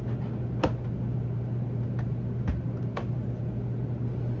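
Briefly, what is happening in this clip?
Steady low mechanical room hum, with a few light clicks from handling a micropipette and its tips.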